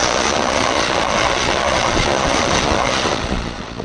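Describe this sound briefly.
Red Keikyu electric commuter trains passing a level crossing at speed, wheels clattering over the rail joints, in several separate passes with abrupt breaks between them.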